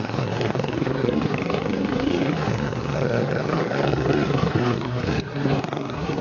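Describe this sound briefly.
Racing riding lawn mowers' engines running at high revs, several at once, their pitch rising and falling as they accelerate and pass through the turns.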